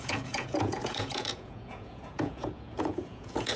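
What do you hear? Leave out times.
Dry-cell batteries clicking and knocking against each other and against the plastic case as they are handled and dropped into a transistor radio's round battery compartment.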